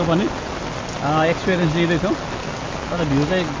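Steady monsoon rain falling, an even hiss, with a voice over it in short stretches.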